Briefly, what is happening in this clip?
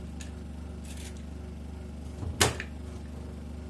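Knife blade tapping eggshells to crack eggs open.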